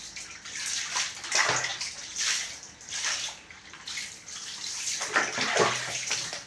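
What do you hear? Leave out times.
Water poured from a plastic dipper over a soapy cat and splashing onto a tiled floor, pour after pour as the shampoo is rinsed off.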